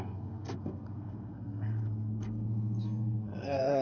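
Acura TSX's K24 four-cylinder engine idling steadily, breathing through a K&N filter with the intake resonator removed. A sharp click right at the start and a couple of lighter knocks come as the hood is unlatched and raised.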